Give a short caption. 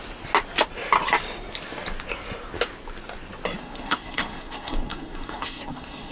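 Scattered light clinks and taps on stainless steel plates and bowls as rice is eaten by hand.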